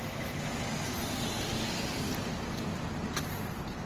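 A car driving past close by on an asphalt street, its tyre and engine noise swelling and fading over a steady low rumble, with a single sharp click near the end.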